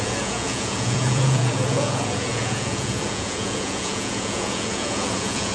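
Steady roar of commercial gas burners with a low hum underneath, swelling briefly a second or so in.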